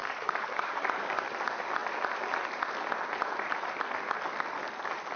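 Audience applauding: many hands clapping in a steady, dense patter that tapers slightly near the end.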